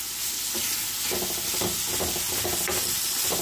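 Sliced Chinese potol (pointed gourd) and eggs sizzling steadily in a metal frying pan. A wooden spatula stirs and scrapes through them in short repeated strokes from about a second in, with one sharper knock about two and a half seconds in.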